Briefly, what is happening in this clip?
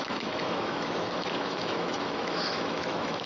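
A small dog chewing a ustipak, a fried dough fritter.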